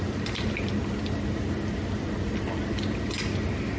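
Iced coffee sipped through a metal straw, with a few faint slurps and clicks, over a quiet, steady low hum.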